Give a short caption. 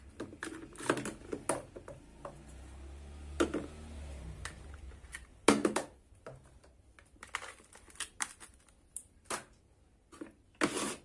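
Wooden toy knife cutting plastic toy fruit: a string of short, scratchy rips as the fruit halves pull apart at their hook-and-loop seams, mixed with light taps of knife on plastic, coming in irregular bursts with short pauses between.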